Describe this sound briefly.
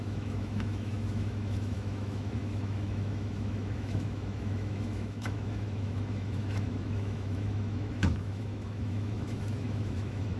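Steady low hum of butcher-shop refrigeration, with three sharp knocks of a boning knife and pork leg against a plastic cutting board.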